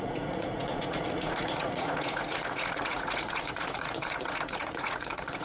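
Applause from a small crowd: many hand claps in a dense, irregular stream that runs steadily until the next speaker begins.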